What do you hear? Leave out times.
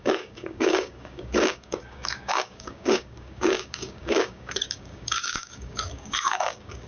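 Close-up crunching and chewing of chicharrón (deep-fried pork rinds).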